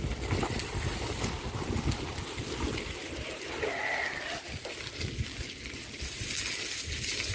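Bicycle rolling along a paved lane, with low, uneven wind rumble on the microphone.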